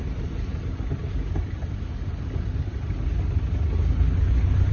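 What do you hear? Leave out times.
Hindustan Ambassador car being driven: a steady low engine and road rumble with wind noise.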